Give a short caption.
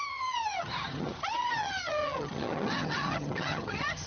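Two riders screaming as a Slingshot reverse-bungee ride launches and bounces them.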